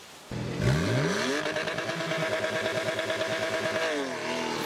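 Car engine revving: quiet for the first half second, then climbing quickly to high revs, holding there for a few seconds and falling back near the end.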